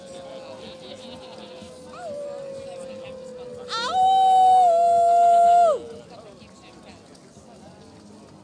Tankwa Town, Northern Cape, South Africa - The Union Burn
Inner perimeter recording of the art piece Union being burned at Afrikaburn in 2019